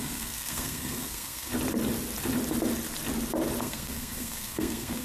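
Sliced onions and green chillies frying in ghee in a metal kadhai, stirred with a spatula: a low sizzle with several sharp knocks and scrapes of the spatula against the pan.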